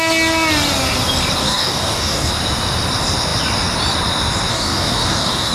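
A homemade RC plane's electric motor and propeller whine at a steady high pitch for about the first second, then drop in pitch and fade away. After that, insects chirr steadily.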